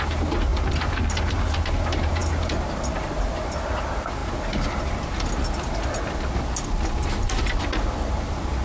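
Irregular light clicks and rattles of a handheld video camera being handled and re-aimed, over a steady low hum. The clicks are loudest about half a second in and again near the end.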